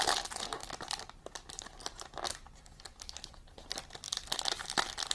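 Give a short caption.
Foil wrapper of a 2018-19 Upper Deck Ice hockey card pack being torn open and crinkled by hand.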